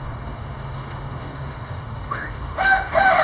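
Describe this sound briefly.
Young turkeys trilling and peeping while they feed on grass.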